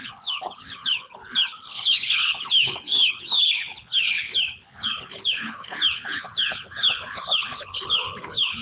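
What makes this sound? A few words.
chick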